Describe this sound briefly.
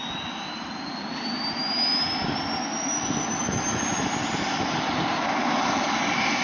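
Rescue helicopter Christoph 36 starting its turbine engines.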